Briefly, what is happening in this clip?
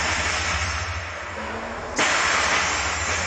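Featherweight combat robots fighting in the arena.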